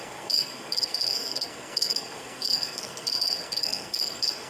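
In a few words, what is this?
cricket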